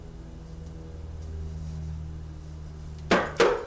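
A steady low hum, then two loud, sharp knocks in quick succession about three and a half seconds in.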